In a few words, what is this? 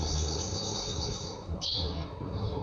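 sparrow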